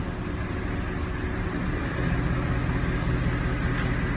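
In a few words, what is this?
truck engine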